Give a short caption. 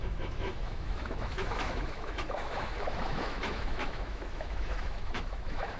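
Choppy water splashing and slapping against a small boat's hull in irregular bursts, over a steady low rumble of wind on the microphone.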